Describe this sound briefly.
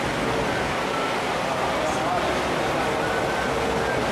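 Steady hiss of outdoor background noise on a camcorder microphone, with faint, indistinct voices of people talking.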